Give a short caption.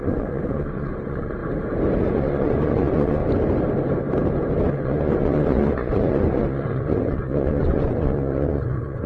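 A vehicle's engine running as it drives along a rough dirt road, its note rising and falling with the throttle.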